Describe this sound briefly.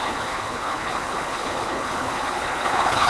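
Steady road and engine noise inside the cabin of a Škoda Rapid 1.6 MPI driving down a hairpin mountain road, picked up by a dashboard camera's microphone.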